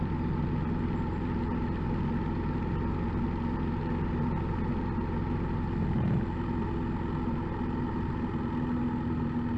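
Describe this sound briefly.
Motorcycle engine running steadily at cruising speed with wind rush, heard from a camera mounted on the bike behind its windshield.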